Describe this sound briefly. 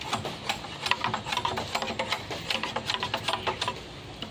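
Machete blade scraping along a green bamboo pole in rapid strokes, stripping off branch stubs and rough skin.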